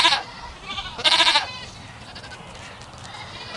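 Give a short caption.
Farm animals calling. A quick run of short chattering calls comes first.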